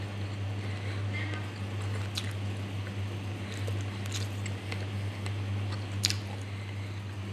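Thick stew simmering in a pan, with a few scattered pops and clicks over a steady low hum.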